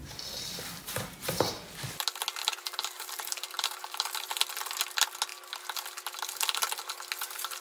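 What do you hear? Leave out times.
Wooden spoon stirring thick kimchi seasoning paste of red pepper flakes in a stainless steel bowl: scraping and small wet, sticky clicks.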